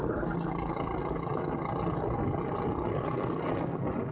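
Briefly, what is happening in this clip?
Go-kart engine running at speed around the track, its note rising and falling, with wind noise on the microphone.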